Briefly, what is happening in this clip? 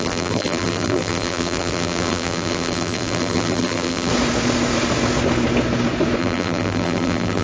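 Steady low machine hum.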